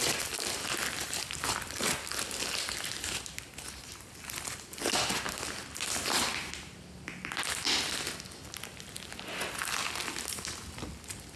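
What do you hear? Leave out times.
Hands kneading, pressing and stretching a large mass of glossy slime: wet squishing and crinkling.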